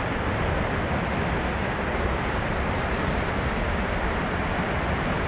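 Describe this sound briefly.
Steady, even rushing of a fast mountain river.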